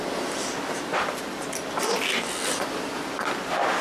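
Several faint, short rustling and crinkling sounds of small objects being handled on a tabletop, about five in all, spread through the few seconds.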